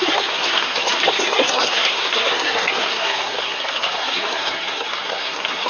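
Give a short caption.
River current running steadily over a shallow run, a constant rushing with many small burbles and splashes.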